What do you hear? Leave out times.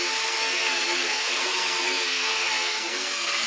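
Air-powered dual-action orbital sander wet-sanding clear coat with 4,000-grit paper.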